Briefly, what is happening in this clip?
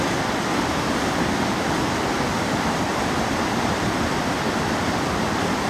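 River rapids rushing over boulders.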